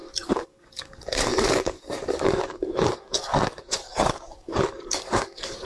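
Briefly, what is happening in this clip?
Ice crunching between the teeth as a coated bar of ice is bitten and chewed.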